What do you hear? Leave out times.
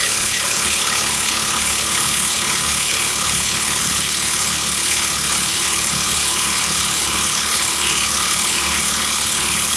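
Makita 40V XGT cordless impact tool hammering continuously on its high-torque setting as it drives a long lag screw into timber through a pilot hole.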